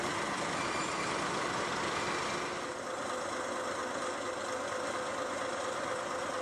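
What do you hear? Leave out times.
Train sounds at a station platform.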